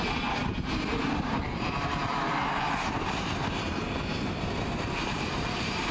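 A pack of KF2 racing karts, their 125cc two-stroke engines running at high revs as they race past, growing louder about one and a half to two and a half seconds in.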